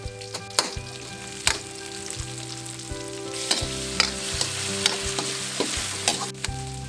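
Pork belly chunks and freshly added yardlong beans sizzling in hot oil in a metal wok, with a metal spatula scraping and clicking against the pan as they are stir-fried. The sizzle grows louder about halfway through.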